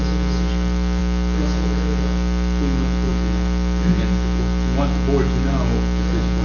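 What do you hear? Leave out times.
Steady electrical mains hum picked up by the meeting's microphone and recording system, a low buzz with a stack of evenly spaced overtones. Faint, low voices murmur now and then under it.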